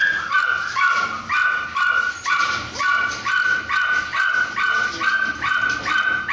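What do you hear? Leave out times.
High-pitched dog barking.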